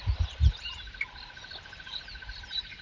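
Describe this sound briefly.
Chorus of birds and frogs at a waterhole: many small chirps and calls over a steady high trill. There are a few low thuds.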